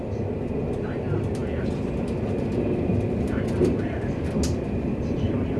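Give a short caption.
Twilight Express sleeper train running on the rails, heard from inside the car: a steady low rumble with scattered clicks and knocks from the track.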